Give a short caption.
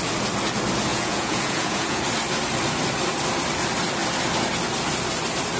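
Small petrol engine running steadily, driving a rice thresher's spinning drum and blower fan by V-belt, with a dense whirring machine noise over a steady engine hum.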